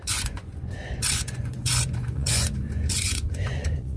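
Ratchet wrench clicking in a series of short bursts as it turns the oil pan drain plug loose, over a low steady hum.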